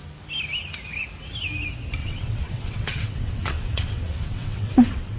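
Birds chirping in a short run of wavering calls, then a low room hum with a few sharp clinks of knife and fork on dinner plates.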